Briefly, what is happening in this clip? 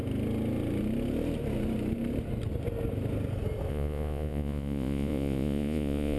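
Honda 500 ATV engine running under way, its pitch climbing and dropping again and again as the throttle is opened and eased, over a dense low rumble, with a few sharp knocks.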